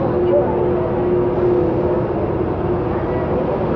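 Steady electrical hum from a Santiago Metro NS-74 train standing at the platform, easing off about halfway through, under the chatter of passengers crowding the platform.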